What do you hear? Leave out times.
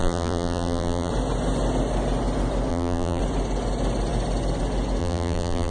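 Heavy diesel machinery of a horizontal directional drilling rig set-up, the Ditch Witch JT60 drill and an Atlas Copco air compressor, running loud and steady.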